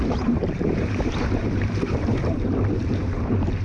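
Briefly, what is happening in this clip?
Strong wind buffeting the microphone, over the rush and slap of water from a boat under way.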